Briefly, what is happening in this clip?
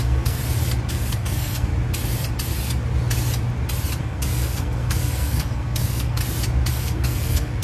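Aerosol spray can of enamel primer hissing in many short bursts with brief breaks between them. A steady low hum runs underneath.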